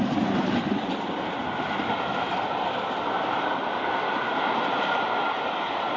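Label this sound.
train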